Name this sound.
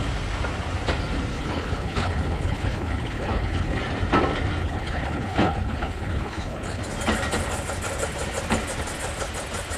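train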